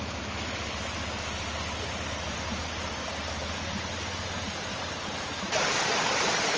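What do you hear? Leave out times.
Shallow rocky stream running over stones and down a rock face: a steady rush of flowing water.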